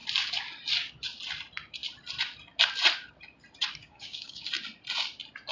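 Footwork and gloves of two boxers light sparring on asphalt: irregular quick scuffs and slaps, a couple a second, the loudest about two and a half seconds in.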